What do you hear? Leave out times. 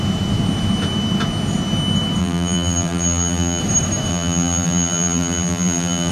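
A train running on the railway line, with a steady low hum and a few brief high squeals.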